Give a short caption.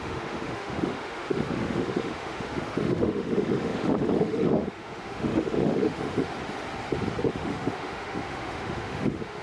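Wind buffeting the camera's microphone: a low rushing noise that swells and drops in uneven gusts.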